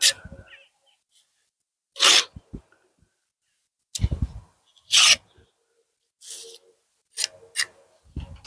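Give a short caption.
Steel pointing trowel scraping cement mortar off a hawk and pressing it into the joints of brickwork.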